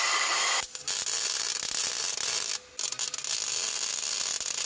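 A Milwaukee power saw cutting through steel plate, stopping abruptly just under a second in. After two short breaks, the steady crackle of arc welding, full of small pops, as a steel patch is welded onto the frame rail.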